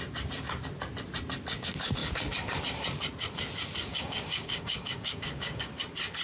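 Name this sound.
cat toy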